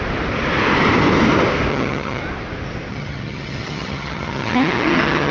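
Small waves washing in over a sandy shore. Two surges of rushing water come about four seconds apart, over a steady background of surf.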